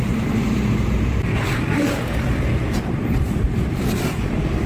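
Steady low rumble of engine and road noise heard from inside a moving car's cabin.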